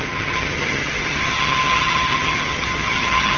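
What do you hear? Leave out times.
Chevrolet D-Max 2.5 turbodiesel pickup driving along a dirt road.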